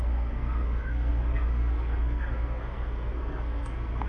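Outdoor ambience: a steady low rumble with a few faint, short bird chirps scattered throughout.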